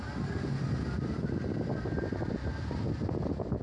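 Wind buffeting a phone's microphone outdoors: a loud, irregular low rumble, with street noise under it.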